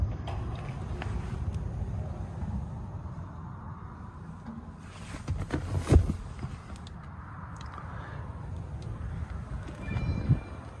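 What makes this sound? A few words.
handling noise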